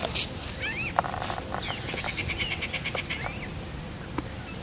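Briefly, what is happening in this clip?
Forest ambience: scattered short chirping bird calls.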